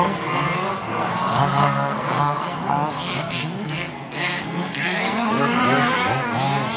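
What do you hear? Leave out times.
Several radio-controlled 2WD buggies racing together, their motors whining and gliding up and down in pitch as they accelerate and brake, over tyres crunching and scrabbling on loose dirt.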